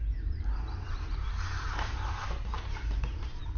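A picture-book page being turned: a papery rustle starting about half a second in and lasting a couple of seconds. Faint high chirping and a low steady hum run underneath.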